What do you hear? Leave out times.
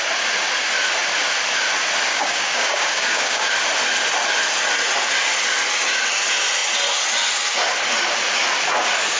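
LNER A4 Pacific steam locomotive moving slowly at close range: a loud, steady hiss of escaping steam, with scattered clicks of wheels over the rails.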